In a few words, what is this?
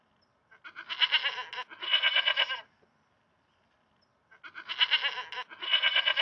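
rooster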